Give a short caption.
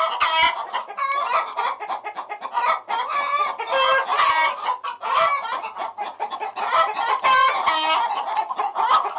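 Chickens clucking loudly and without pause, many short calls overlapping.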